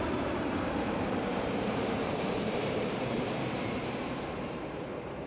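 Jet airliner engines running in flight: a steady rush of engine noise with a faint high turbine whine that slowly drops in pitch, fading gently over the last couple of seconds.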